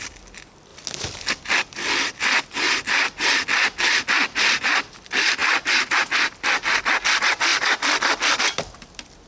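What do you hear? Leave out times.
Wooden frame saw (bucksaw) with a steel blade cutting a dry dead conifer log with quick back-and-forth strokes.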